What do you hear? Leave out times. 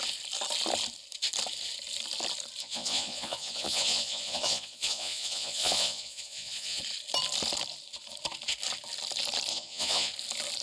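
Hands squishing and crumbling chunks of dry cement in water in a steel bucket.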